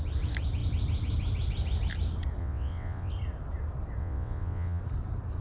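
Small birds calling: a fast trill of repeated falling chirps in the first second and a half, then scattered short whistled notes. A sharp click about two seconds in, all over a steady low rumble.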